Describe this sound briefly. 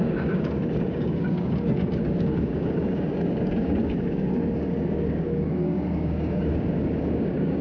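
Takeuchi TL250 compact track loader's diesel engine running steadily under load, driving a hydraulic brush cutter through wet grass and brush.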